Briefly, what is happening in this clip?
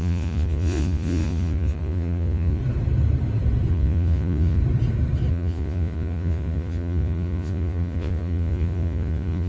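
Boeing 737-800 cockpit noise while taxiing after landing: a steady low rumble of the engines at idle and the wheels rolling on the pavement.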